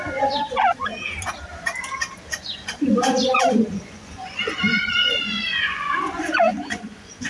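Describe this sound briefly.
Caged grey francolins (teetar) calling.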